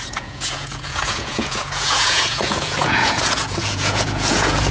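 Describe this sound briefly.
Cardboard book mailer torn open along its tear strip.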